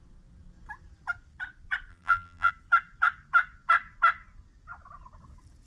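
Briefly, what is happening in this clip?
Wild turkey yelping.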